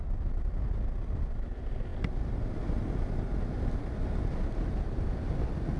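Motorcycle in motion at road speed: steady rush of wind on the microphone over engine and road noise, with one brief sharp click about one and a half seconds in.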